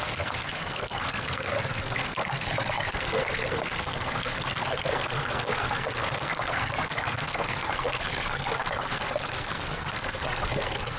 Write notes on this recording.
Bach mit viel Wasser, wahrscheinlich Schmelze, sehr sauber, keine Nebengeräusche